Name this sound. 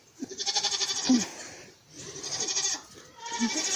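goat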